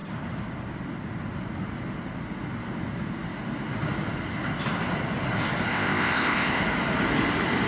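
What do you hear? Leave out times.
New York City subway train running.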